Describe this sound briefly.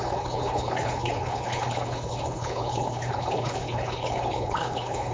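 Aquarium filter running in a turtle and goldfish tank: a steady trickle and bubbling of water over a constant low hum, with a few faint light drips or ticks.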